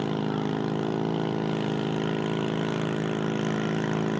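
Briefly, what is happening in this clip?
Garden tractor engine running hard under load as it pulls a weight-transfer sled down the track, growing louder as it approaches.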